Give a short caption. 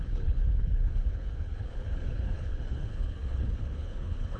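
Wind and rushing water buffeting an action camera's microphone on a surfboard riding a wave, with spray splashing over it.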